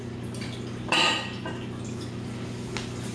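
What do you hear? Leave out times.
A single sharp clink of a hard object.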